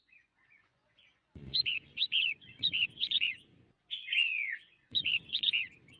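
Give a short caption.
Female red-whiskered bulbul singing.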